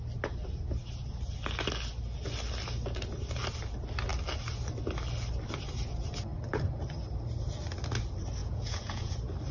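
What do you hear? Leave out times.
Pressed baking soda pucks being broken and crumbled by hand over a tub of loose baking soda powder: soft crumbling and crunching.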